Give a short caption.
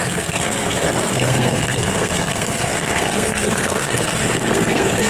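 Water gushing steadily into a large aluminium pot full of raw chicken drumsticks, with splashing and sloshing as chicken is washed by hand in water.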